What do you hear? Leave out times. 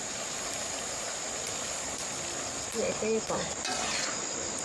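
Crickets chirring steadily in a high band, with scattered sharp clicks and knocks on top.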